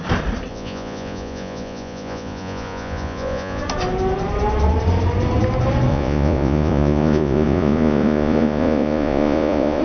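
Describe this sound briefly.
Metro train accelerating through a tunnel: a rising whine from the traction motors climbs steadily in pitch while the rumble of the wheels on the rails builds.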